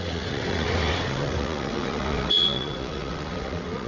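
Street traffic noise with a motor vehicle engine running close by as a steady low hum, and a short high-pitched beep about two and a half seconds in.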